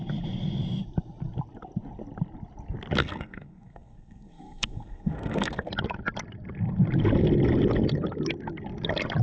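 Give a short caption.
A scuba diver breathing through a regulator underwater.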